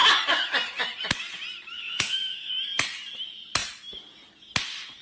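A man's high-pitched screaming cry that drawls out into a long wavering wail, broken by about five sharp smacks of blows roughly a second apart.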